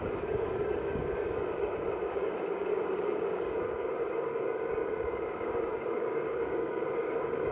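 Hydraulic pump of a radio-controlled Cat 6015B model excavator running with a steady whine as the boom and bucket move, with a few low knocks.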